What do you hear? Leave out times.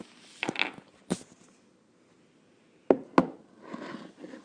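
Handling noise.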